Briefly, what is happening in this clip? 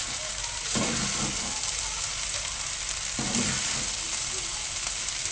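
Fried rice with salted mustard greens stir-frying in a frying pan: a steady sizzle, with a metal spatula repeatedly scraping and knocking against the pan as the rice is tossed.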